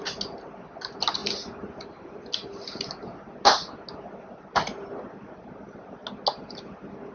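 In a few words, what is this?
keyboard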